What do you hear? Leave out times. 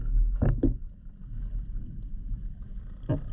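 Underwater sound picked up by a speargun-mounted camera on a freedive: a steady, muffled low rumble of water.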